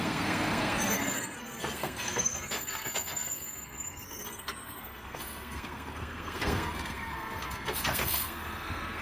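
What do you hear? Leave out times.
Peterbilt 320 garbage truck with a DaDee Scorpion automated side-loader arm. Its engine runs throughout.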